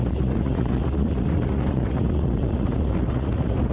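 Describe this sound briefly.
Loud, steady wind rumble buffeting the microphone of a bike-mounted camera, from the rush of air on a fast road-bike descent.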